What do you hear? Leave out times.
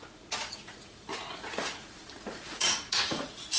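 Kitchen utensils and dishes clinking and knocking: a spoon and containers handled at the counter. Irregular sharp clicks.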